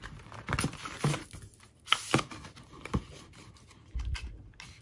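Paperboard Apple Watch band packaging and a rubber sport band being handled: scattered light scrapes, taps and rustles, with a soft low bump a little after four seconds.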